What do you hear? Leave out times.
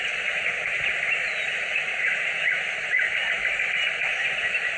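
Nightingale singing.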